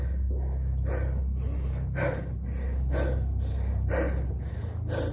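A person breathing hard, in and out roughly once a second, over a steady low hum.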